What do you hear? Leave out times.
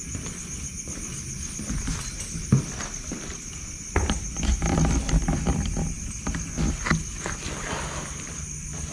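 Footsteps and scuffs of someone walking into an empty building.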